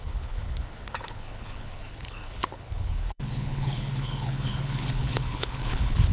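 Knife blade cutting and chopping through a fresh root on a wooden chopping board: a run of quick, sharp cuts in the second half, getting louder near the end.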